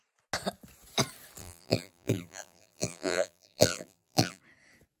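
A person's voice making a quick run of short, sharp grunts and cough-like bursts, starting about half a second in and stopping a second before the end: effort noises voiced for plush toys fighting.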